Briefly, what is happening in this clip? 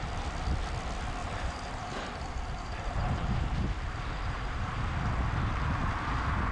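Wind rushing over the microphone of a camera carried on a moving road bike.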